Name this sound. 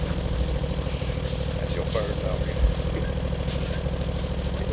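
engine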